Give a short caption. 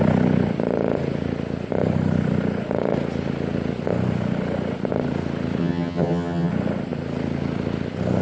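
Domestic ginger tabby cat purring steadily while being stroked, a contented purr.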